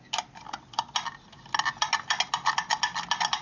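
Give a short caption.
Socket ratchet clicking in short runs.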